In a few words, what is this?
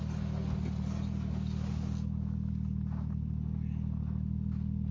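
snowmobile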